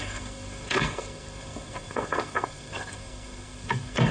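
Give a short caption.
A few sharp, separate knocks and clicks.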